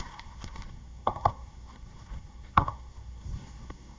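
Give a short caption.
A clear plastic terrarium case being picked up and handled on a wooden board: several light knocks and clicks with short scraping, rustling noises between them.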